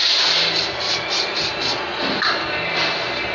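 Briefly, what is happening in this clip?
Aerosol can of solvent hissing as it sprays an aluminium cylinder head, with a couple of short spurts a little later, cleaning and driving moisture off the head before it is preheated for TIG welding.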